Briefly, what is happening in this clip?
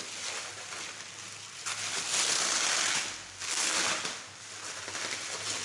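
Bubble wrap rustling and crinkling as it is handled and pulled off a package, in several swells.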